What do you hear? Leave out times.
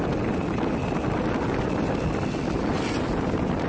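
Motorcycles running along a road at speed, engine noise mixed with wind rushing over the microphone.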